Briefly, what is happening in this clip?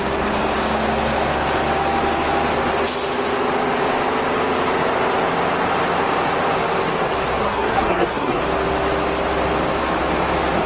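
ECW-bodied Leyland Olympian double-decker bus heard from inside the lower deck on the move. The engine runs under load with road noise, its pitch rising and falling several times.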